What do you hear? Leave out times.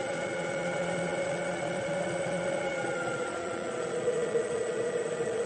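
DIY CNC lathe spindle running, its drive giving a steady whine with several overtones.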